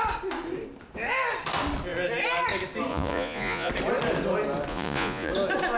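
Indistinct voices in a room, broken by a few sharp thumps, the loudest near the end.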